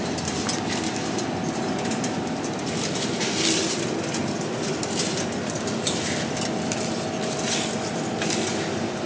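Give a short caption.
Steady low machine hum with a faint held tone, with a few light rustles and clicks as the crepe is handled and folded.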